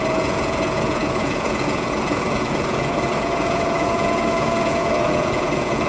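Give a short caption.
A locomotive moving slowly over yard track while shunting.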